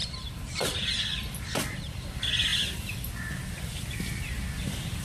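Three sharp knocks about a second apart in the first two seconds, with small birds chirping in short bursts between and after them.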